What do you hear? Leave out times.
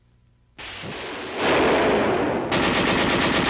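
Machine-gun fire on an old wartime newsreel soundtrack.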